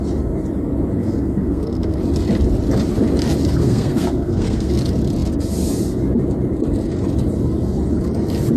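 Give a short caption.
A car's parking sensor beeping in short, same-pitched pips while the car moves into a parking space.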